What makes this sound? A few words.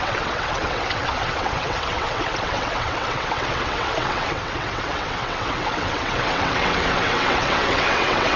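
flowing water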